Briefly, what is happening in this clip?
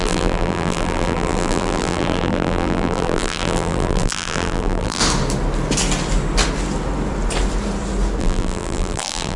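Footsteps crunching and scuffing over broken brick and rubble on a concrete floor, with a steady low wind rumble.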